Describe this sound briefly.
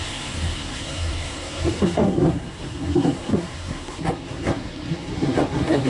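Hand work on wooden acoustic guitar bodies.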